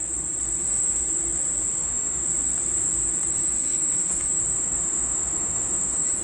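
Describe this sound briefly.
Insect chorus: one steady, high-pitched drone that holds without a break.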